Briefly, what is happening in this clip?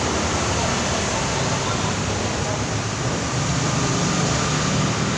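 Steady, even rushing noise of a small restaurant's room ambience, with faint indistinct voices under it.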